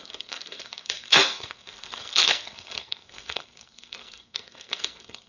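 Clear plastic parts bags and a bubble-wrap pouch crinkling as they are handled, with two louder crackles, about one and two seconds in.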